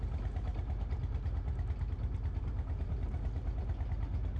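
A fishing boat's engine running steadily with a fast, even low throb.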